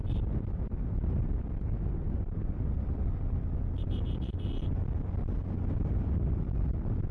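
Wind buffeting the microphone on a motorcycle riding along a highway, a loud steady rush with the bike's running and road noise underneath. A brief high tone sounds about four seconds in, and the sound cuts out for a moment near the end.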